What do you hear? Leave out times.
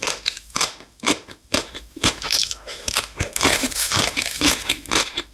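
Close-miked crunching and chewing of a breaded, deep-fried pork cutlet.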